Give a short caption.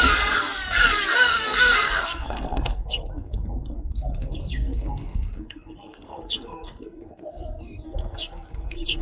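Grey-headed sparrow fledglings begging for food.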